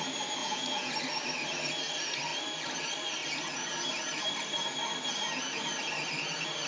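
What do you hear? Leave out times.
FDM 3D printer running a print: its stepper motors whine in pitches that keep sliding up and down as the print head moves back and forth, over a steady hum.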